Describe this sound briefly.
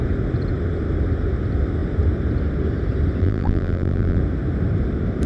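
Steady low outdoor rumble.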